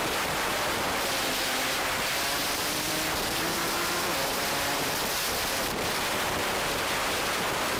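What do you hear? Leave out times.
Rotax DD2 kart's 125 cc two-stroke engine running on track, its pitch rising and falling as it speeds up and slows, nearly buried under heavy wind noise on the microphone.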